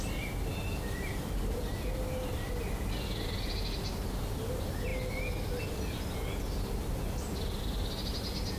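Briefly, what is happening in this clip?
Dawn chorus: many garden birds singing and calling at once over a steady low rumble.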